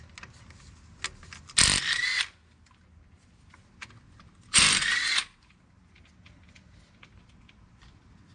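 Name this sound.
power tool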